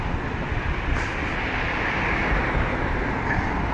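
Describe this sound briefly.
Steady road traffic noise, with cars passing along the street beside the parked car.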